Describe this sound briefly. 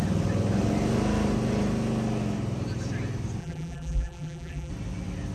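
1970 Chevelle SS 454's big-block V8 running as the car drives, heard from inside the cabin.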